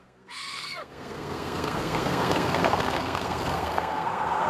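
Road traffic on a highway: vehicle engine and tyre noise building steadily as a vehicle approaches, loudest near the end.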